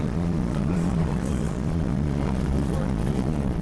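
JR 113 series electric train's MT54 traction motors humming at a steady speed, one constant tone over the rumble of wheels on the track, heard from inside the carriage.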